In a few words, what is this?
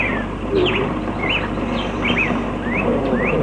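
birds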